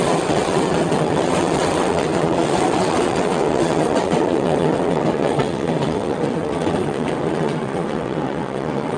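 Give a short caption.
New York train pulling away from a station: a steady clatter of wheels over the rails, with a faint whine.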